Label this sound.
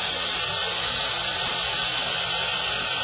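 vacuum brake bleeder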